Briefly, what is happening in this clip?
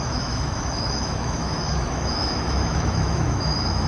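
Crickets chirping in a continuous high trill.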